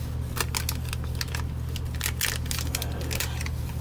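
Soft plastic wrapper of a pack of wet wipes crinkling and clicking as it is handled and turned over, in scattered short crackles over a steady low hum.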